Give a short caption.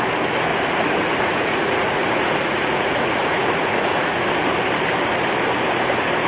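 Steady, even rush of running, splashing water in a koi pond, with no change in level.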